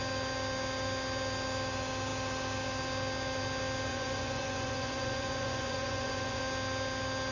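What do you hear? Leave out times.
Hoover Ecologic 1300 washing machine on a dry spin test with an empty drum, its motor and drum whining steadily at high spin speed.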